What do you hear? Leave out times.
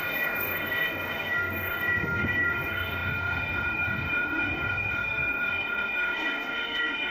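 Railroad grade-crossing warning bell ringing steadily over the fading rumble of a passing freight train.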